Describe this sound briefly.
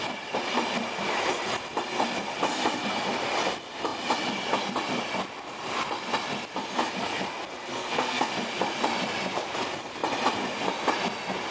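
Enterprise push-pull passenger train passing close at speed, its coach wheels clattering over the rail joints in a run of irregular clicks.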